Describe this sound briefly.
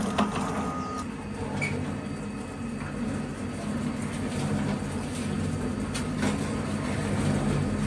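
Belt-driven electric concrete mixer running with grain chicken feed churning in its turning drum, a steady hum and rattle.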